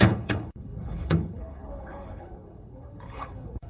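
Sharp knocks of a metal utensil against a large pot of pulao as it is scooped: three in the first second and a half and a weaker one later, over people talking.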